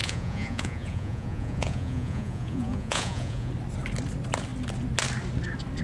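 Handler's whip cracking: about seven sharp snaps at irregular intervals, the loudest about three seconds in, used to keep a loose mare and foal moving around an arena.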